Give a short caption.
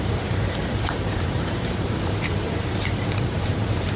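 A few sharp clicks of hard plastic from a stick deodorant being handled.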